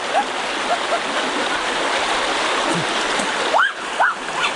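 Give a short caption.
Rushing water of a shallow, rocky stream running in rapids.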